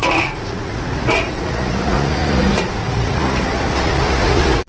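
Metal spatula clanking against a large steel wok as noodles are stir-fried, a few sharp strikes over a steady low rumble, with a motor vehicle's engine running close by, loudest in the middle.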